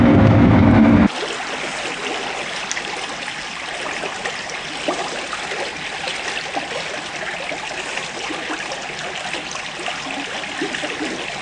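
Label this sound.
outdoor ambience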